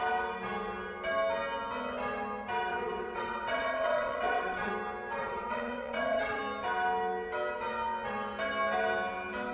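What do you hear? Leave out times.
Church bells rung in changes: the bells strike one after another in quick succession, a steady, even rhythm of ringing strokes with no pause.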